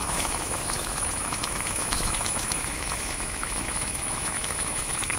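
Beef and vegetables cooking in a pot, bubbling and sizzling with many small crackling pops.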